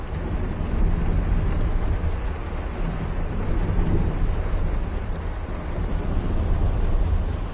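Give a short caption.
Heavy rain drumming on a car's roof and windscreen, heard from inside the cabin, over a deep, uneven rumble of the car driving along a rough, muddy track.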